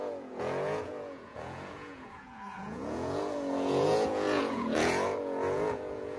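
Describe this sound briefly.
Dodge Charger doing donuts, the engine revving up and down over and over as the rear tyres spin and squeal on the pavement.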